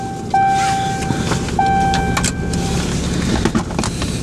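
A car's interior warning chime dings three times, a little over a second apart, the last one fading out. A couple of sharp clicks follow later on.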